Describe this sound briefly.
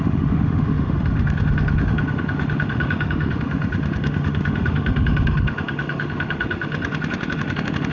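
Kubota ZT155 power tiller's single-cylinder diesel engine running with a rapid, steady chug.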